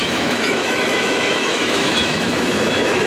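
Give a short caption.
Loaded freight cars of a long freight train rolling past at close range: a steady, loud rumble of wheels on rail with a clickety-clack over the rail joints.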